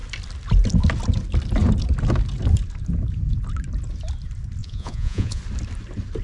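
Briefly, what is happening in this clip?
Fishing from a plastic kayak: irregular handling noise of the rod, reel and gear, with small knocks and water against the hull.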